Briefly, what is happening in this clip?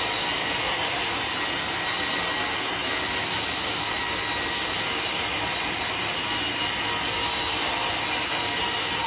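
Homemade band sawmill running, its blade cutting lengthwise through a large teak log with a steady high hiss.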